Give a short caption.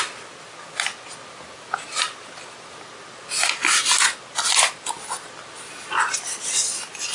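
A sheet of paper being folded and creased by hand: irregular rustling and crinkling, with short crisp snaps as folds are pressed flat.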